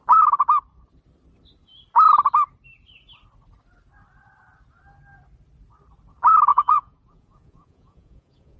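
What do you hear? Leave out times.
Zebra dove (perkutut) cooing.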